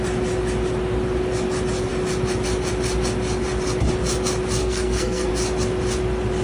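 Dry watercolour brush scratching across cold-pressed watercolour paper in quick, faint, repeated short strokes, several a second, in a dry-brush streaking technique. A single sharp click about three and a half seconds in.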